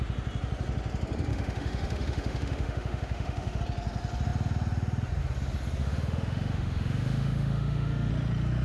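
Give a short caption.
Motorcycle engine running at low speed and idling in traffic, a steady low engine note.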